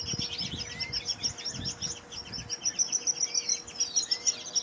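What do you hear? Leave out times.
Many canaries singing at once: overlapping rolling trills and long held whistles that never stop. A few dull low thumps come through.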